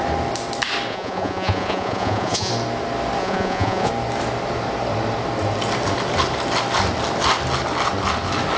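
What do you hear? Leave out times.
A two-litre plastic bottle of cola is unscrewed.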